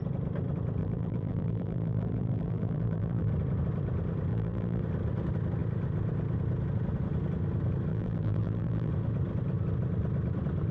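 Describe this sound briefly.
Motorcycle engine running at a steady speed.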